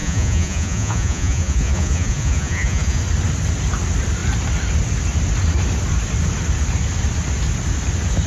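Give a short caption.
Wet forest ambience: a steady high insect drone, with scattered short bird chirps over a low wind rumble.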